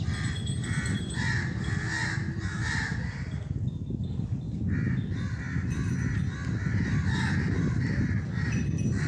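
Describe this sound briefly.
Crows cawing repeatedly, many short harsh calls overlapping throughout, over a steady low background rumble.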